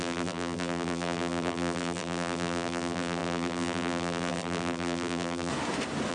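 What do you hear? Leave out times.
Prewa Cubix packaging machine running: a steady mechanical rattle and clatter with many small clicks.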